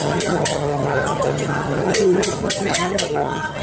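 People talking nearby, with a series of sharp metal clinks from a wire frying basket of fried donuts knocking against the rim of a wok of oil as it is shaken to drain.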